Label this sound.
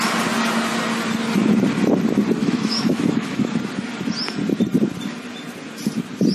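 puppy lapping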